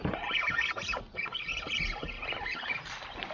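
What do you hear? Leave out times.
Small birds chirping over quiet outdoor ambience.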